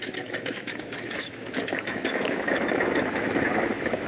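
Street traffic noise: a vehicle engine running with a rapid, dense clatter, starting abruptly.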